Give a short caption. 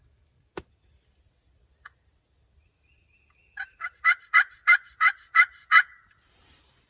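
Wild turkey yelping.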